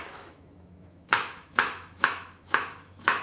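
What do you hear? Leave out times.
Knife chopping eggplant into cubes on a wooden cutting board.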